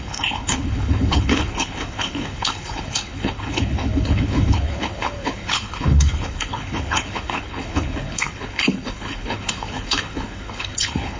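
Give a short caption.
Close-miked eating sounds: sea snails sucked from their shells and chewed, with many sharp, irregular wet clicks and smacks.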